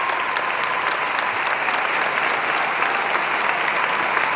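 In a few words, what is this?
audience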